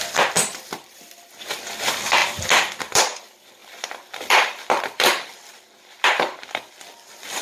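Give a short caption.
Plastic bubble wrap being bitten and popped by a dog: sharp, irregular pops mixed with crinkling of the plastic, coming in flurries with short lulls between.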